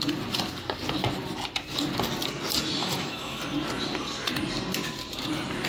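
Crinkling and crackling of thin plastic protective film as it is peeled off a glossy device, with scattered sharp clicks. Under it runs a steady low background hum that swells and fades about once a second.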